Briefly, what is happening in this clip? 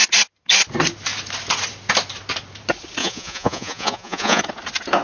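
Small metal clicks and rattles as an end mill is pushed into a collet chuck on the milling machine spindle and the collet nut is tightened with a spanner.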